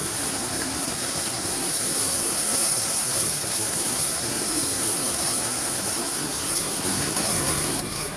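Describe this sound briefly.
Steady background noise with a low, even hum.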